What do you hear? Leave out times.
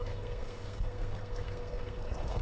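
Aquarium water trickling and splashing, as from a filter outflow, over a steady hum.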